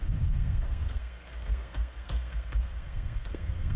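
Typing on a computer keyboard: a run of irregular light key clicks, a few each second, over a faint low rumble.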